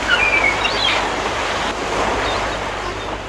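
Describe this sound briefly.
Ocean surf.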